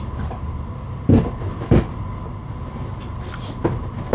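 Cardboard boxes being handled and set down, giving three sharp knocks, the first two about half a second apart and the third near the end, with a softer knock just before it.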